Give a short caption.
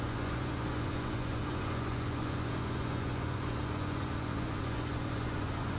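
Cessna 172's piston engine and propeller droning steadily in cruise flight, heard inside the cockpit.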